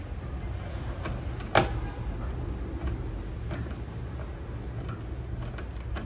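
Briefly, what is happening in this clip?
Light, irregular plastic clicks and taps from handling a car side-mirror housing and turn signal unit with a hand screwdriver.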